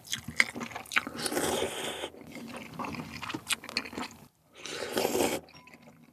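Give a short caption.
A person slurping broth-soaked spicy cold buckwheat naengmyeon noodles, four loud slurps spread through, with wet chewing between them.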